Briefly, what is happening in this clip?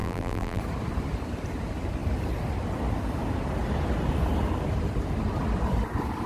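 Wind buffeting the microphone over the steady noise of city street traffic.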